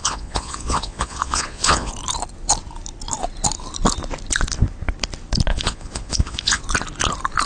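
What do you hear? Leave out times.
Close-up gum chewing with wet mouth clicks and smacks, recorded with the recorder's microphone held right at the lips. It runs as a dense, irregular patter, with a few louder low thumps scattered through it.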